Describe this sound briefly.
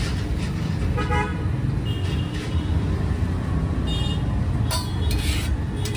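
Street background: steady traffic rumble.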